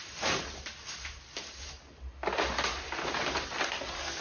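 Paper shopping bag and plastic bubble wrap rustling and crinkling as wrapped vases are lifted out, with a brief lull about two seconds in.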